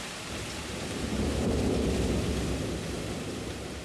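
Rain falling steadily with a low roll of thunder that builds about a second in, peaks near the middle and fades away.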